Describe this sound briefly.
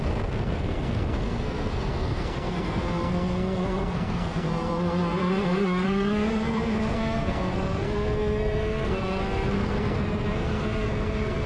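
Onboard sound of a ROK Shifter kart's 125cc two-stroke engine at racing speed.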